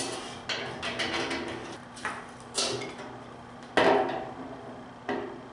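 Sheet-metal housing and fittings of a Dyna-Glo portable propane convection heater clanking and knocking as it is handled during assembly: about five separate knocks, the loudest about four seconds in.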